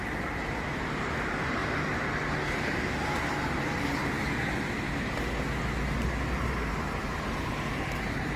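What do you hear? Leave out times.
Steady road traffic noise: cars passing continuously.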